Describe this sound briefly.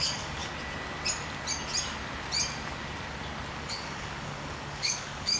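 Songbirds singing hidden in the trees, many short chirps and whistles coming one after another, over a steady hiss of rain on the foliage.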